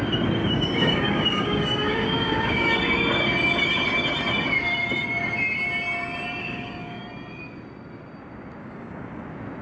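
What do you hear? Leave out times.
Class 08 diesel shunter moving slowly with loaded ICI limestone hopper wagons, its engine running under the steady rumble of the wagons.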